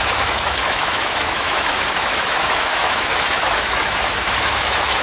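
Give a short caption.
Steady rain, an even hiss that does not let up, with a faint low rumble coming and going underneath.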